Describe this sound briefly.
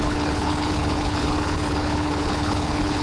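Supercharged Ford engine of a blown flat-bottom boat running hard at a steady speed, its note holding one pitch.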